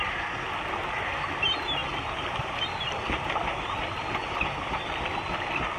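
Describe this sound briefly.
Flowing river water, a steady rushing noise.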